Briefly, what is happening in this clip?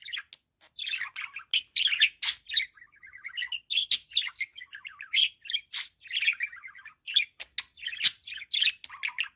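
Budgerigar warbling: a continuous, rapid stream of chattering chirps and short whistles, broken by frequent sharp clicks.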